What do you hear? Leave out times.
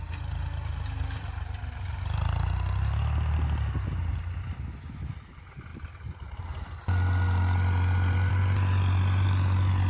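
New Holland TT55 tractor's diesel engine running steadily as it pulls a tillage implement through the soil.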